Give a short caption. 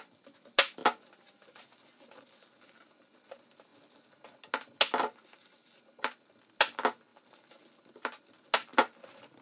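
Staple gun firing staples through vinyl upholstery into a seat's wooden base.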